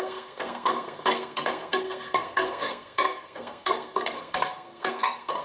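A perforated metal spoon scrapes and knocks against the inside of a metal pressure cooker, about three strokes a second, while stirring spice powders into a frying onion-tomato masala. The pot rings briefly with each knock, over a light sizzle of the masala frying in oil.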